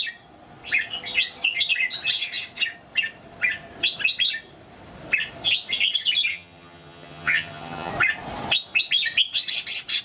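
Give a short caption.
Red-whiskered bulbul singing: short whistled phrases, one after another, with a couple of brief pauses.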